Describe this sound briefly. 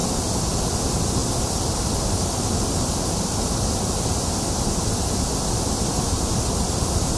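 Steady white noise: an even, unchanging hiss with no separate drops or patter.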